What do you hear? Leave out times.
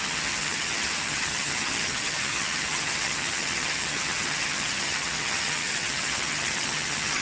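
Steady rush of a small rocky waterfall and stream, water splashing and cascading over the rocks.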